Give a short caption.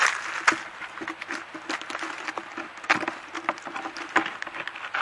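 Light rustling and crackling in dry leaf litter.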